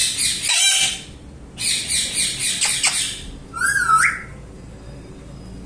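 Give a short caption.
Indian ringneck parakeet calling.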